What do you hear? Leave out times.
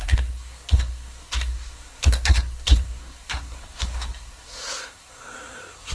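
Typing on a computer keyboard: quick runs of keystrokes in bursts.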